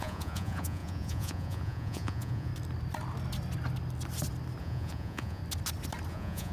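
Tennis ball struck by a racket on forehand drives: three loud, sharp hits roughly three seconds apart, with softer ball bounces between them. A steady low hum runs underneath.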